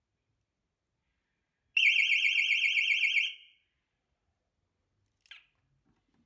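British Gas Novaguard Delta alarm box's sounder going off: a loud, high-pitched warbling tone, about ten pulses a second, starting about one and a half seconds in and cutting off after about a second and a half. A brief faint chirp and a small click follow near the end.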